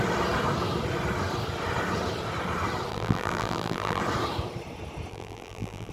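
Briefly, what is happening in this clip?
A DB Regio electric multiple unit passing at speed.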